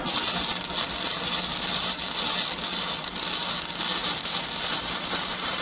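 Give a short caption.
Lincoln Weld-Pak 100 wire-feed welder laying bead around a pipe butt joint.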